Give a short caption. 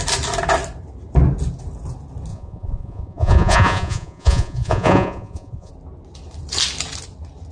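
Kitchen knife slicing an onion on a wooden cutting board: a series of sharp knocks of the blade striking the board.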